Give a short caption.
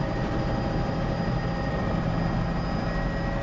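Helicopter engine and rotor running steadily on the ground, heard from inside the cabin: a deep rumble under a steady high whine.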